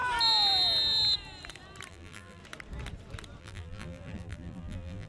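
Players yelling and cheering for a scored penalty kick, a loud burst of several voices falling in pitch. A high steady tone sounds over it for about a second, and scattered sharp clicks follow.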